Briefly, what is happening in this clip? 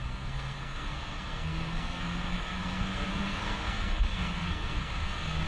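Inside the cabin of a BMW 320i (E90) at high motorway speed through a road tunnel: steady tyre and wind noise over the low hum of its four-cylinder petrol engine. The engine note edges up in pitch and the overall level slowly grows.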